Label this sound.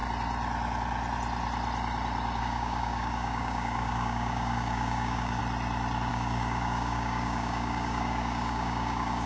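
truck engine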